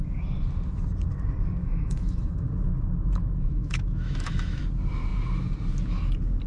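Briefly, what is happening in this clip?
Steady low rumble of engine and road noise inside the cabin of a 2018 Toyota Corolla 1.6-litre as it drives off and cruises along.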